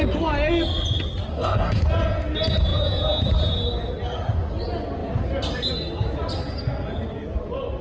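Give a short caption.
Echoing gym sound at a volleyball match: players and spectators talking and calling out, with a volleyball bouncing on the hardwood court and scattered sharp knocks, plus a few high squeals.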